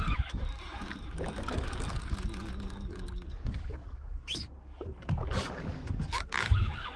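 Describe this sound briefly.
Wind and water noise aboard a small fishing boat at sea over a low steady rumble.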